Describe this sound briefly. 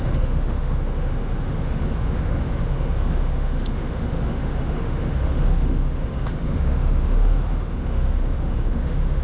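Mitsubishi Fuso Aero Ace coach's diesel engine running as it pulls away and moves slowly through the street, heard from inside the passenger cabin: a steady low rumble with a faint steady whine over it.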